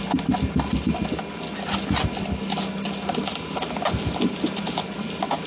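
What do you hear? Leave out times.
Charcoal sticks taped to the fingertips tapping and scratching across paper: a stream of quick taps and scrapes.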